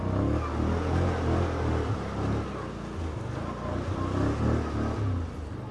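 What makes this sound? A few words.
ATV engine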